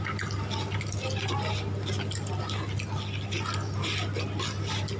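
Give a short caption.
Close-up eating sounds: a person chewing a mouthful of rice, with small crackles of the paper food wrapper as fingers gather the food, over a steady low hum.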